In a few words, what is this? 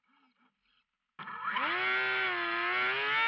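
RC plane motor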